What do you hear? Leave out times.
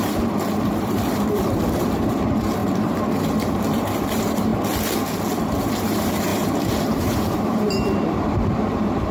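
Packaging rustling and crinkling in short spells as a gift is unwrapped by hand, over a steady background hum.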